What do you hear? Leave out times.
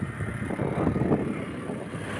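Road noise of a moving vehicle, with wind buffeting the microphone in uneven gusts.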